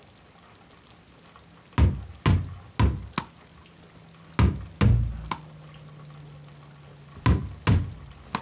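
A ball bounced repeatedly off a wall: sharp knocks in three quick runs of three or four hits about half a second apart, each run dying away, the first starting about two seconds in.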